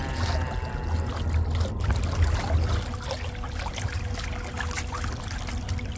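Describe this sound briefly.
Water rushing and splashing along a kayak hull under way, with wind rumbling on the microphone and a faint steady whine from the Island Hopper electric kayak motor.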